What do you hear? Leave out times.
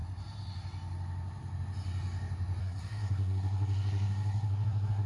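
Train crossing a steel truss railway bridge: a loud, steady low rumble of wheels on the bridge.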